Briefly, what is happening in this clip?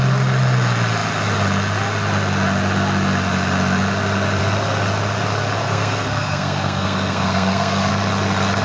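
International Harvester farm tractor engine running hard under load, pulling a weight-transfer sled.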